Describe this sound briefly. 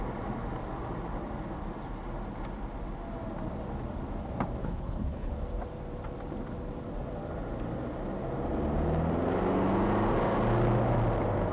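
Car cabin driving noise: engine and tyre rumble on a country road.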